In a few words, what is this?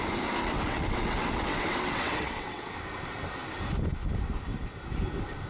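train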